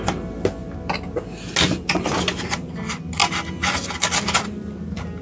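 Light clicks and taps of small objects being handled on a workbench, irregular, with one louder knock about one and a half seconds in and a quick run of clicks near the end.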